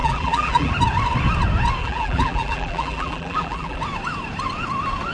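Spinning fishing reel being cranked to retrieve a heavy crab snare, its gears giving a continuous wavering whine whose pitch shifts with the cranking, over a low rumble.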